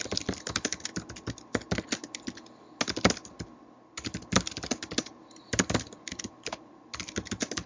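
Typing on a computer keyboard: quick runs of key clicks in bursts with short pauses. A sentence is being typed into a text box.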